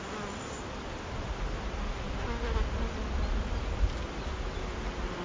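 A flying insect, a fly or bee, buzzing close past the microphone for a few seconds, louder in the middle, over a faint background of reed-bed birds.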